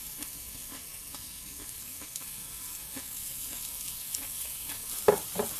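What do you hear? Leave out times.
Vegetables (enoki mushrooms, cabbage and onion) sizzling steadily in a hot cast-iron skillet.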